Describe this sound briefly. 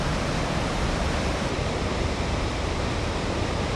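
Dettifoss waterfall: a dense, steady rush of heavily falling water.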